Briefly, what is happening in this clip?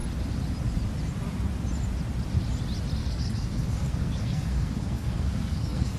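Outdoor ambience.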